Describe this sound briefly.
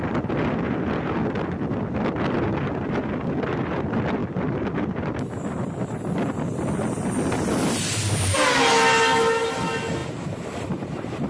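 Running noise of a passenger train heard from an open coach doorway: steady rumble, wheel-on-rail clatter and wind on the microphone.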